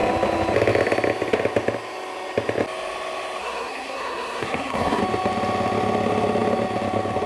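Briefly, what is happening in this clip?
Electric mixer beating egg whites for meringue: a steady motor whine, with the beaters rattling against the bowl.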